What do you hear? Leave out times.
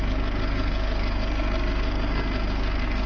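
A vehicle's engine idling steadily, heard from inside the cabin.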